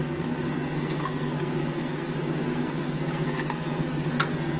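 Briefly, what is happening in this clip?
Small metallic clicks and taps of a pressed-steel toy van body, axle and wheels being handled and fitted.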